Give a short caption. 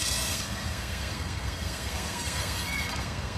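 CSX freight train of covered grain hopper cars rolling past on the main line: a steady low rumble of steel wheels on the rails.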